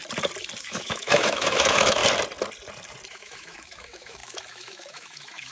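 Water splashing and sloshing as a hand rummages in a shallow paddling pool, loudest from about one to two seconds in, then quieter trickling with small clicks.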